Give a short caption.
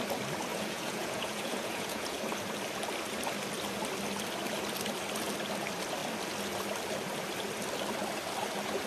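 Mountain stream rushing steadily over rocks and a small cascade.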